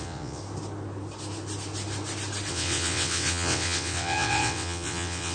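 Paint being scrubbed across paper in quick, repeated rubbing strokes, over a low steady hum. A short squeak comes about four seconds in.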